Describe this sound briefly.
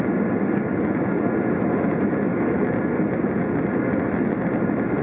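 Steady jet engine and cabin noise inside a Boeing 767-400ER, heard from a window seat beside its General Electric CF6-80C2 turbofan as the airliner rolls along the ground at steady power. An even hum and rush with no rise in pitch or level.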